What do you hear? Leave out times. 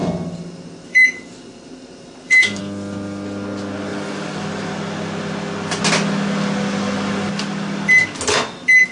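Microwave oven heating a jug of milk. The door is shut with a knock and keypad beeps start it.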